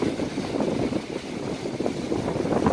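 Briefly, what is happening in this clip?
Wind gusting on the microphone over waves breaking on a sandy shore, loud and uneven.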